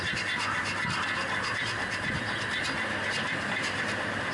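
A coin scraping the silver latex coating off a paper scratch-card lottery ticket in quick, repeated short strokes.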